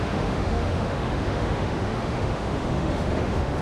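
Steady rushing of a fast-flowing river, with wind rumbling on the microphone.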